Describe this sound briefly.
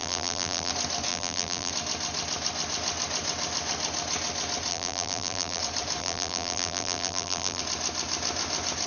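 Computerized pattern sewing machine stitching thick webbing strap, its needle running at a fast, steady, even rate.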